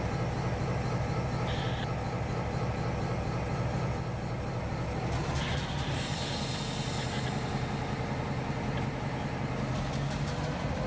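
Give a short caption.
Norfolk Southern diesel locomotive idling with a steady low drone. There are short bursts of air hiss.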